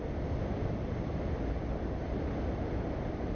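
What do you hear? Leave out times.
Steady wind rush over the microphone of a moving motorcycle, with the Royal Enfield Continental GT 535's single-cylinder engine running at a steady cruise underneath.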